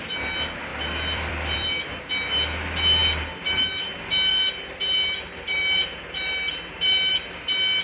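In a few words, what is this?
reversing alarm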